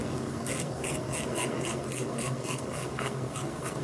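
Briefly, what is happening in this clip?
Feather double-edge safety razor scraping through lathered stubble on the upper lip: faint, quick scratchy strokes in short runs.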